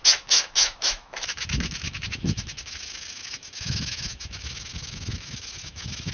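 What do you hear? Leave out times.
Hand-sanding cured polyester body filler on a car's rear wheel arch with 80-grit sandpaper, the first coarse pass to knock down the rough high spots.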